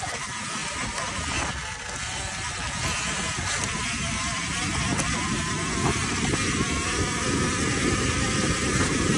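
Dirt bike engine running as the bike rides along a dirt trail, picking up revs about halfway through. Heard from a phone mounted on the handlebars.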